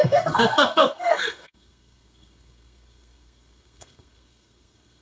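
A loud, high, chaotic vocal outburst lasting about a second and a half that cuts off abruptly, followed by a near-quiet room with one faint click about four seconds in.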